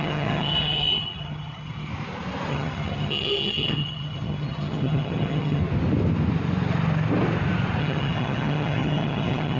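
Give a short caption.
Busy street traffic with vehicle horns honking.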